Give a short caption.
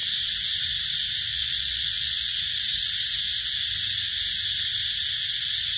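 Steady, high-pitched chorus of insects buzzing in the forest, unbroken throughout.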